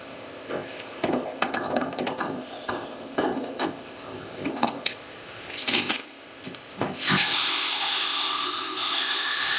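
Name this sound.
faucet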